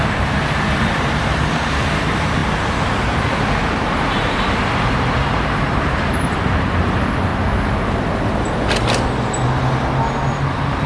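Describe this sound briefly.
Steady road traffic noise.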